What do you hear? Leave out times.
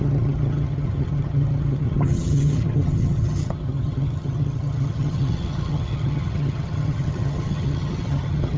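Steady low rumble of a car heard from inside the cabin.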